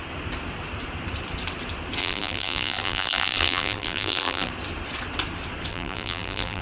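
Foil wrapper of a football trading-card pack being torn open and crinkled: a flurry of crackles lasting about two and a half seconds, loudest near the middle, followed by a few light ticks as the cards are handled.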